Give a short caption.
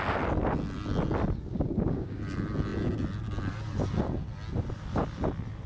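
Several 450cc-class motocross bikes racing around a dirt track, their engines revving up and down as the riders accelerate, jump and corner.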